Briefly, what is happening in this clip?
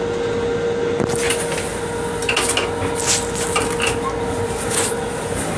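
Metro-North M7 electric railcar running, heard from inside its restroom: a steady rumble with a constant hum.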